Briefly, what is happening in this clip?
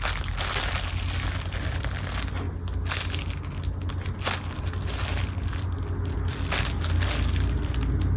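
Clear plastic packets of arm sleeves crinkling as they are picked up and handled.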